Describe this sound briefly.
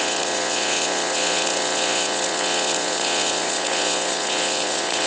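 Panasonic TAWERS AC-MIG robotic welding arc on aluminium at 55 A, buzzing steadily as the torch lays a spiral-weave bead, with a faint regular pulsing through the buzz.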